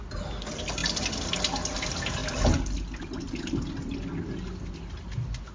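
Tap water running over hands being washed in a stainless steel sink. It is loudest for about two seconds from about half a second in, then drops away sharply.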